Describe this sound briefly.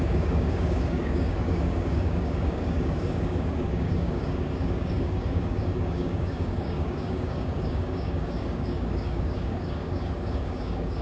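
Hisense WTAR8011G 8 kg top-loading washing machine in its spin cycle: a steady, low motor and drum hum that is not loud.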